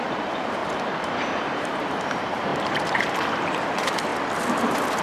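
Shallow river water running steadily over stones. From about halfway through come light clicks and rustles as a cast net is handled.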